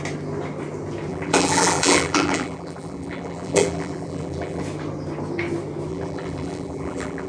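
Metal utensil clinking and scraping against an emptied metal kadai. There are a few sharp clinks, the loudest about two seconds in and another near four seconds, over a low steady hum.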